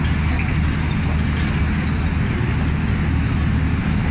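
Pakistan Railways passenger coaches rolling slowly past along the platform as the train pulls out, a steady low rumble with a constant hum underneath.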